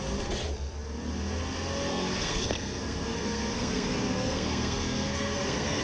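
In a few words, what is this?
car engine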